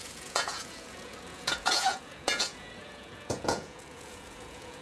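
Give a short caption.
A metal wok spatula scrapes and knocks against a wok while chicken pieces sizzle in hot oil and are scooped out.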